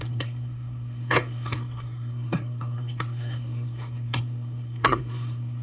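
Wooden spoon tapping against a ceramic baking dish as tomato sauce is spooned and spread over lasagna noodles: a handful of sharp knocks, with soft squishing of sauce, over a steady low hum.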